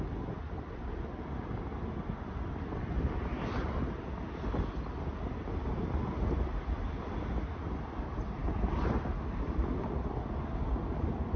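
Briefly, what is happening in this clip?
Wind buffeting the microphone and road noise in an open-top convertible at driving speed, a steady rumbling rush.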